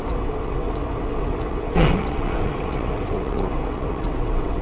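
Steady vehicle running and road noise as picked up by a dash-cam, with one brief knock a little over one and a half seconds in.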